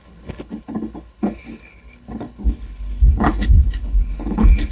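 Scissors snipping along the top edge of a model chain link fence mesh, a series of short crisp cuts about once a second, louder in the second half, with low bumps of handling against the work board.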